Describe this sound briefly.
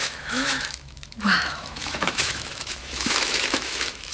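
Tissue paper rustling and crinkling in irregular bursts as it is unfolded and pulled back from a boxed handbag.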